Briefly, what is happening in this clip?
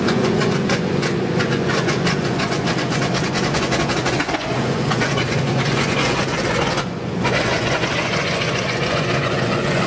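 The Wright Continental R975 C4 nine-cylinder radial engine of an M4A1 Sherman tank running steadily just after startup, while it is still smoking heavily.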